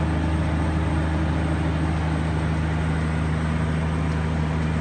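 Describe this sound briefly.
Case IH STX535 Quadtrac's diesel engine running steadily under load, heard inside the cab as a constant low drone, while the tractor pulls a 76-foot Bourgault 3320 air drill.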